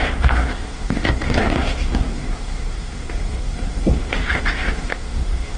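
Hobby knife blade scoring thin vacuum-formed plastic: faint scratchy strokes in a few short spurts, with small clicks in between.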